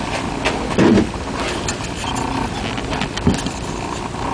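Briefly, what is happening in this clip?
Metal parts of an old Seldon Bailey patent cast-iron bench plane handled by hand: scattered clicks and clinks as the cam-lock lever cap and iron are worked.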